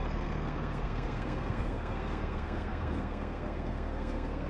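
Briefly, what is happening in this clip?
Cat 815 padfoot compactor's diesel engine running.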